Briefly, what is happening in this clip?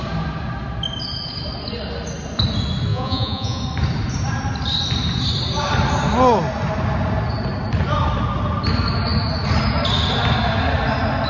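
Basketball game on a hardwood court: sneakers squeaking repeatedly as players run and cut, a ball bouncing, and players' voices.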